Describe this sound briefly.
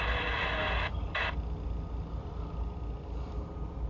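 Handheld scanner radio opening up.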